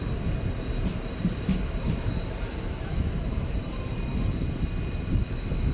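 Indian Railways passenger train running on the rails, heard from aboard: a steady rumble with a few scattered clicks from the wheels.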